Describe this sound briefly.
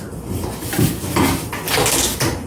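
Cardboard box being opened and unpacked by hand: a series of irregular scrapes and rustles as the flaps are folded back and parts are pulled out.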